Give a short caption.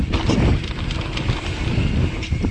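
YT Industries Capra enduro mountain bike riding fast down a dirt forest trail: tyres rumbling over the ground and the bike rattling and knocking over bumps.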